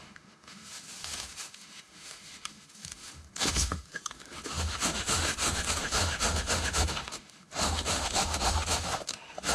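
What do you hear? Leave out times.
Cold Steel Pocket Bushman folding knife's blade cutting and scraping wood.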